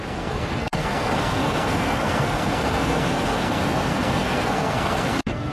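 Water rushing steadily over a small rocky waterfall into a stream, broken by two very short dropouts, about half a second in and near the end.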